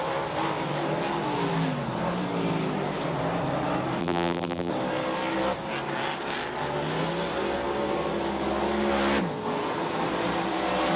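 Several speedway superstock V8 engines racing in a pack, their pitch rising and falling as the drivers accelerate and back off through the turns.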